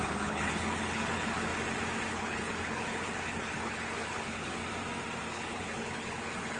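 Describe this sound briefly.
John Deere tractor's diesel engine running.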